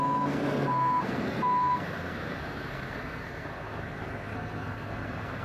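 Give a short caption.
Diesel engine of a low loader's heavy prime mover running.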